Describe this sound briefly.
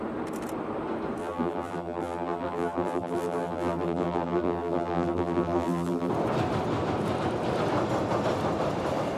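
Container freight train hauled by an EF81 electric locomotive running across a steel girder bridge.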